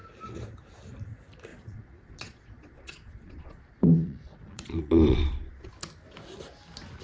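Close-miked eating sounds: chewing and mouth smacking, with light clicks and scrapes of fingers and food against steel bowls and a steel plate. Two louder short sounds come about three and a half and four and a half seconds in.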